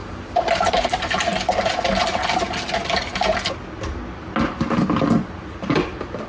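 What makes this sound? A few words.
faucet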